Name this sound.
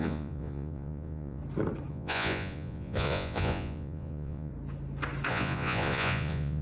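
dumbbell stand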